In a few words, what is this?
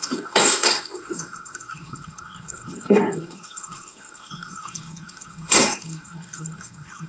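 spoon and pot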